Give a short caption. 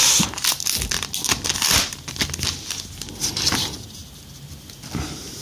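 Foil trading-card booster pack torn open and its wrapper crinkled.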